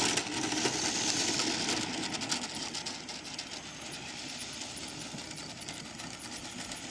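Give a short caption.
Engine of a SebArt 2.2M radio-controlled aerobatic model plane running with its propeller turning.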